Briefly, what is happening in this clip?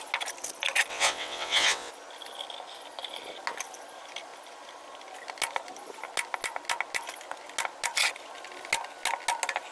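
Pneumatic brad nailer firing into the wooden panels of a birdhouse box, a sharp snap with each shot. The shots come in quick runs of several, with pauses between the runs.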